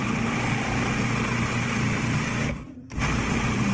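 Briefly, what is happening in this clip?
Food processor running, its blade mincing venison with lotus root and onion.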